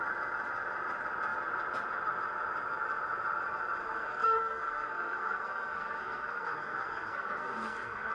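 Diesel engine sound from a sound-fitted O gauge model Class 08 shunter running steadily as it moves slowly, with exhibition-hall background noise. A short, sharp tone sounds about four and a half seconds in.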